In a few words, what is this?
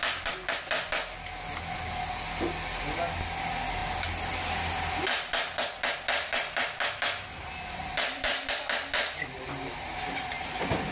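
hammer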